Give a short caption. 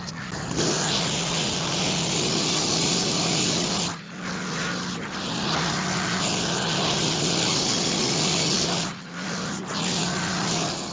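Wood-Mizer LT15 Go bandsaw mill running, its band blade cutting through a frozen pine log with a steady low engine hum underneath.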